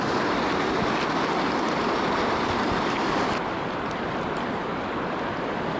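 Steady rushing of river water, an even hiss without tones, which drops a little in level abruptly about three and a half seconds in.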